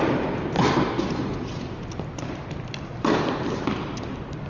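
Tennis ball struck by rackets on an indoor court, each hit sharp and echoing in the hall. The echo of one hit dies away at the start, then come two more hits, less than a second in and a little over three seconds in, with faint ticks of bounces and footsteps between.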